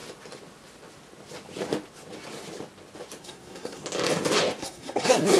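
A fabric sports bag being handled and shifted: faint clicks at first, then rustling and scraping that grows louder over the last two seconds.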